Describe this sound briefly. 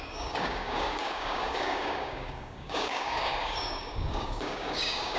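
Squash rally.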